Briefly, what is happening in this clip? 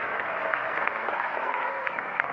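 Large audience applauding steadily without a break, a sustained ovation.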